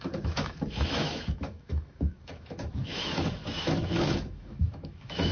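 Cordless drill/driver run in three short bursts with a high motor whine and a ratcheting rattle, driving the screw of a wire clamp tight.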